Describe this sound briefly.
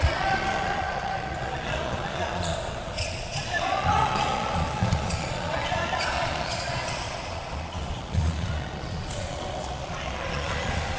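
Indoor floorball play: frequent sharp knocks and thuds of sticks, ball and feet on the court, with players' shouted calls throughout, echoing in a large sports hall.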